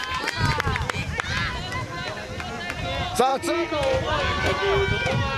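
Many young players' voices shouting and calling out over one another across a baseball field, with a sharp knock about three and a half seconds in.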